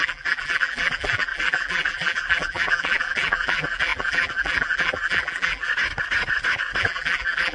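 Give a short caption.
A dog panting rapidly and steadily as it runs, the breaths very close and loud because the camera is strapped to its muzzle.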